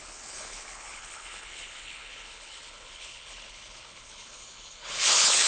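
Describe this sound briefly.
Firework rocket's motor hissing as it climbs away, fading slowly.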